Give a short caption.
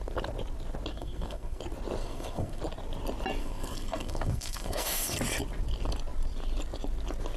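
A person eating spicy instant noodles and boiled eggs close to the microphone: steady chewing and biting.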